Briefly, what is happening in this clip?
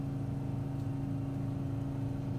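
Keihan Ishiyama Sakamoto Line tram heard from the cab.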